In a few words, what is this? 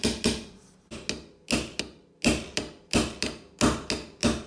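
tapping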